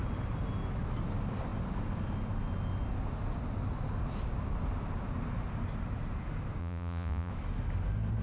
Blvd. López Mateos Pte., Obregon, León, Gto., Mexico - Desde el puente del Parque Hidalgo, arriba del bulevar.
From the Parque Hidalgo bridge, above the boulevard.
Traffic coming and going on the boulevard and some people going over the bridge, among them, some with skateboards.
I made this recording on november 29th, 2021, at 1:04 p.m.
I used a Tascam DR-05X with its built-in microphones and a Tascam WS-11 windshield.
Original Recording:
Type: Stereo
El tráfico que va y viene en el bulevar y algunas personas pasando por el puente, entre ellos, algunos con patinetas.
Esta grabación la hice el 29 de noviembre de 2021 a las 13:04 horas.